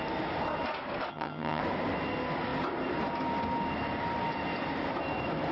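Mobile harbour crane at work, a steady loud mechanical rumble and hiss with a faint whine wavering at one pitch.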